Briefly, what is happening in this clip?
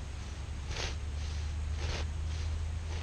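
Vintage lightning-pattern hay knife pushed down into a rotten round bale of hay.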